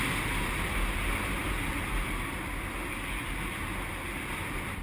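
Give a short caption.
Steady airflow rushing over a GoPro HD 960 camera's microphone in paraglider flight, a constant wind noise with a low buffeting rumble.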